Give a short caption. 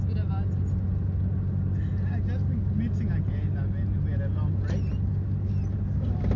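Steady low drone of a car's engine and road noise heard inside the cabin of the moving car.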